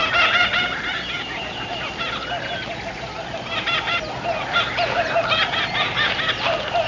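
Birds calling in the jungle: a run of short, pitched calls coming in clusters, one after another.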